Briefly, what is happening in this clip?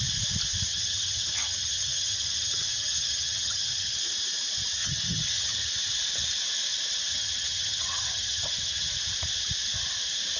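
Steady, high-pitched chorus of insects droning without a break, with a few faint clicks now and then.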